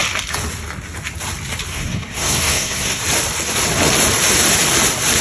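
Plastic shopping bag rustling and crinkling as hands dig through it, growing louder about two and a half seconds in.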